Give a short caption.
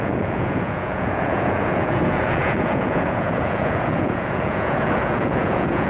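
Jet engines of a twin-engine widebody airliner rolling fast along the runway: a steady, loud rushing noise.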